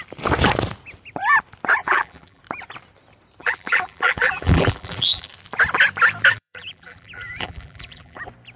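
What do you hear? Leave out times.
Ducks quacking, with a few loud sharp quacks among rapid high-pitched peeping of ducklings. The calls come in busy clusters separated by quieter stretches.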